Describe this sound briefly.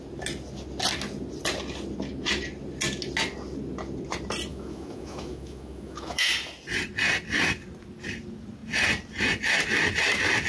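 Hand saw cutting dead wood for firewood.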